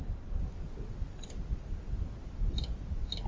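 Computer mouse button clicks, four sparse sharp ticks, the last two close together near the end, over a faint low hum.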